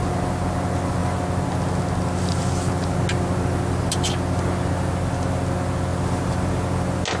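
A vehicle engine idling with a steady hum, while parts under the hood are handled: a few light clicks and one sharp, louder snap near the end.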